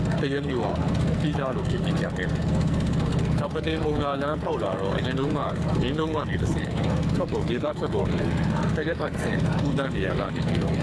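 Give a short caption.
A man talking in Burmese over the steady, low drone of a motorboat's engine.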